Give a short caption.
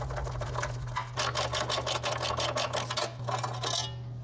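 Socket wrench ratchet clicking in quick runs as the bash plate's 12 mm bolts are undone.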